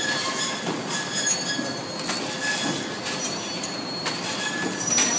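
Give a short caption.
Plastic fork packing machine running, sealing forks into film packs: a steady mechanical clatter with irregular clicks and high-pitched tones that come and go.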